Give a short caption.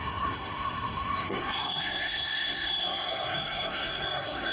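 JR Kyushu 813 series electric train pulling in and braking: its wheels click over the rail joints under a steady whine.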